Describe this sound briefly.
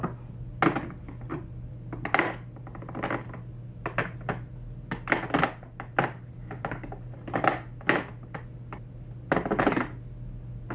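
Plastic makeup tubes and small cosmetic items clicking and clacking against a clear acrylic drawer as they are set in one by one: a long run of light, irregular knocks.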